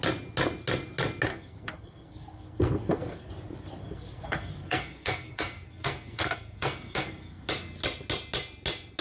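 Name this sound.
hammer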